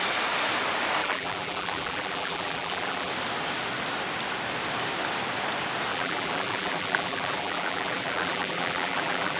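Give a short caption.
Heavy summer rain falling steadily, a dense even hiss.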